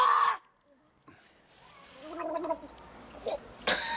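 A boy gagging and groaning from the burn of a hot piri piri pepper: a loud, rough retch at the start, a pause and a breath, then a wavering groan, with another loud retch at the end.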